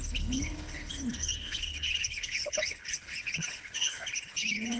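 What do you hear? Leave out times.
African wild dog pack twittering: a dense run of short, high, bird-like chirps.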